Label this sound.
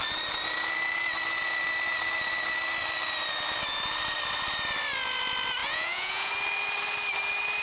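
plumbing snake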